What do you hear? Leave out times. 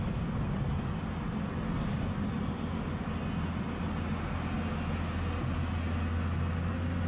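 Hyundai 210 crawler excavator's diesel engine running steadily under load as the machine works and moves on its tracks, with rushing river water beside it.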